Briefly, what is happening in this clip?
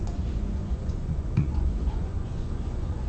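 Scattered faint clicks over a steady low hum.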